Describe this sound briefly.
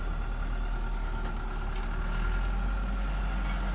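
Diesel engine of a TMT light truck running under load as it manoeuvres over rough ground, its pitch rising and falling a few times.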